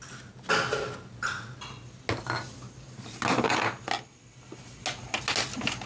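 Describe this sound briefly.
Clear acrylic stamp block, rubber stamp and plastic ink pad case handled and set down on a wooden tabletop: scattered clicks and knocks.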